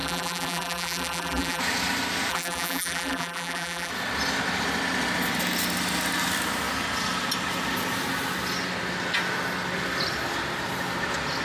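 A steady engine hum runs throughout, with a few short sharp metallic clinks from the steel pipe and its bolted flange being handled; the loudest clink comes about two and a half seconds in.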